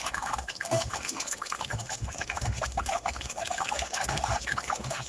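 Fish curry boiling in a pot, bubbling with a dense, irregular run of pops and low gurgles.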